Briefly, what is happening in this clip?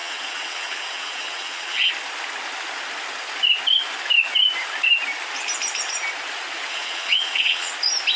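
Birds chirping, short quick calls coming in scattered groups over a steady background hiss.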